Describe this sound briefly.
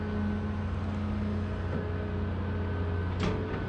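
Caterpillar 330 hydraulic excavator working: its diesel engine runs with a steady low hum, and a hydraulic whine rises and falls as the machine moves. Several harsh, noisy bursts break in.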